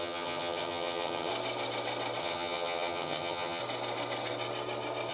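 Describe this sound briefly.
Diamond Elite glass bandsaw running at full speed, its water-fed diamond blade grinding through a sheet of glass: a steady motor hum under a continuous gritty hiss.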